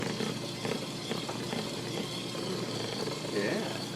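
Electric hand mixer running steadily, its beaters churning a thick ice cream mixture in a plastic bowl, with scattered light ticks.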